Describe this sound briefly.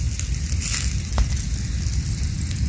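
Whole chicken roasting on skewers over a wood fire: faint sizzling and crackling with a few sharp pops, over a low rumble.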